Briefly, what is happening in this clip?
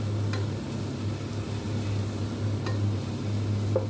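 Marinated chicken pieces frying and sizzling in hot oil with onion and garlic, stirred now and then with a wooden spatula.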